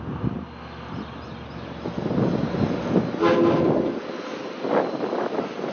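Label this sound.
steam locomotive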